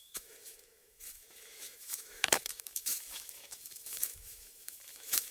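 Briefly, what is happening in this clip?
Footsteps crunching and rustling through dry bamboo leaf litter and undergrowth, with irregular crackling of dry leaves and twigs underfoot.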